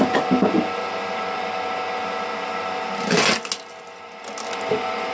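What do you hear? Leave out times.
Homemade rotary log splitter: a motor-driven shaft with an axe-like blade hums steadily while its spinning blade strikes a firewood block, giving several bursts of sharp knocks and wood cracking as the block splits.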